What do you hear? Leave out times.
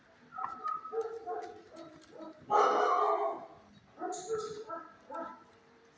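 Dogs barking in irregular bursts in a shelter kennel.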